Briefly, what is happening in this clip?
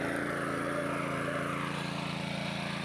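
Honda GX200 single-cylinder four-stroke engine running steadily on a power weeder as its rotary tines churn through dry soil.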